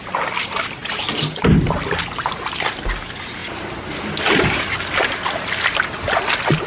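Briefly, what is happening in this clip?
A paddleboard being handled off a pontoon boat and carried to the water's edge.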